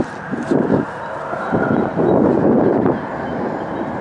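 Footsteps through wet grass, a series of irregular rustles and swishes, with the small foam model plane being handled as it is picked up.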